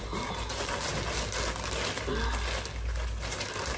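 Packaging crinkling and rustling as the next purchase is handled and unwrapped.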